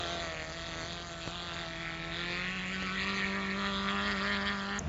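A racing car engine running at steady revs: a fairly faint, even hum whose pitch creeps slightly upward, cut off abruptly near the end.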